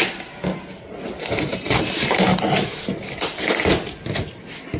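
A large cardboard TV box being handled and opened by hand: irregular clicks, knocks and scraping cardboard rustles as the seal is broken and a flap is folded back, with a sharper knock right at the start.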